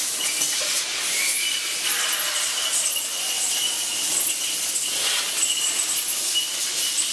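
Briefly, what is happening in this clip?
Compressed air hissing steadily from a handheld air blow gun aimed into an open silicone injection mould to free the moulded seals. A thin, steady high-pitched whine runs underneath, with a few light clicks.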